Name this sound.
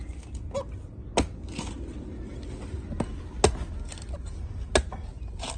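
knocks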